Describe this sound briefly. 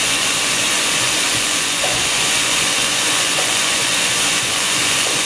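A steady, even hiss at a constant level, strongest in the upper range, with no breaks or distinct knocks.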